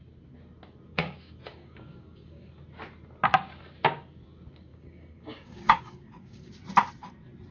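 Scattered knocks and taps on a hard surface: a noodle packet and a milk carton set down on a countertop, then a knife cutting an onion on a wooden chopping board. A faint steady low hum lies underneath.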